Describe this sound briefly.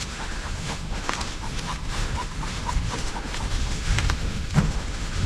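A dog panting hard as it runs alongside a bicycle, over a low wind rumble with scattered crackles.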